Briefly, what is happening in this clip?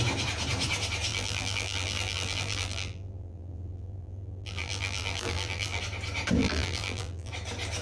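Wire whisk beating thin teff batter in a small metal saucepan on the hob.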